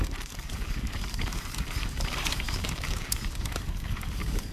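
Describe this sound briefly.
Mountain bike ridden fast down a rough dirt and rock trail, heard from a handlebar-mounted action camera: heavy wind buffeting on the microphone over tyres rumbling and the bike rattling on the bumps.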